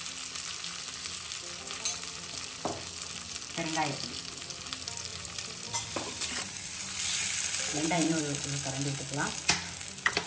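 Diced citron pieces sizzling in sesame oil in a hammered steel kadai while a slotted metal spatula stirs them and scrapes the pan several times. The scraping is busiest and loudest in the last few seconds.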